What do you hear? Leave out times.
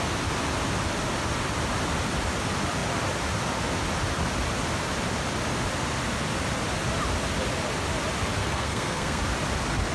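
Large tiered waterfall cascading into pools: a steady, even rush of falling water.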